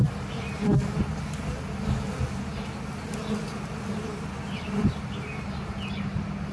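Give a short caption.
Honey bees buzzing at a hive entrance: a steady, low hum from many bees, with a few brief louder buzzes as single bees pass close.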